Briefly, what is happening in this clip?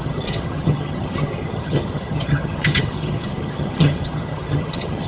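About a dozen sharp clicks at uneven intervals from a computer mouse and keyboard.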